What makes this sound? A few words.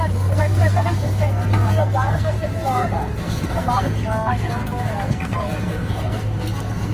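voices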